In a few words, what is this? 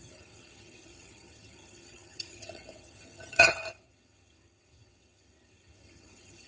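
faucet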